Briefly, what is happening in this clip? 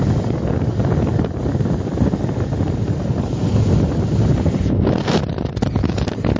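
Wind buffeting the microphone of a motorcycle riding at speed, a loud, steady rush with road and engine noise beneath it and stronger gusts now and then.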